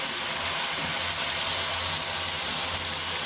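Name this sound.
frying food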